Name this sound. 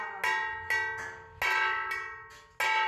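steel plate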